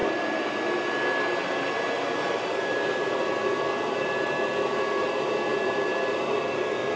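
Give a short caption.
Miele Scout RX3 robot vacuum cleaner running as it cleans a carpet.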